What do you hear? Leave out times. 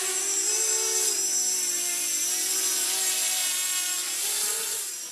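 A 280mm racing quadcopter, small motors spinning large propellers, buzzing in flight.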